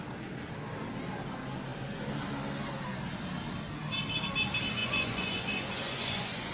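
Street noise with motor vehicle engines, motorbikes among them, running steadily. About halfway through, a pulsing high-pitched tone sounds for a second and a half.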